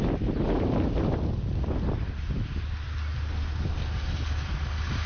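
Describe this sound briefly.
Gusty wind buffeting the microphone.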